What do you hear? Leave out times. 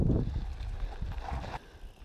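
Downhill mountain bike running fast over a loose gravel trail: tyres crunching on stones, the bike rattling over bumps and wind rumbling on the camera microphone.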